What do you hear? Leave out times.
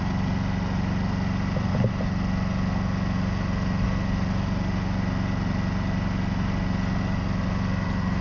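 Honda EU2200i inverter generator's single-cylinder four-stroke engine running.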